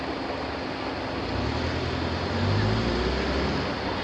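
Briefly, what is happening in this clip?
Steady wind rush over the microphone with road traffic.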